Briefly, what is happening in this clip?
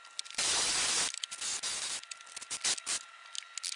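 Cordless drill run in a few short bursts.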